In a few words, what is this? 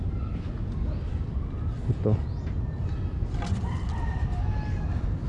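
rooster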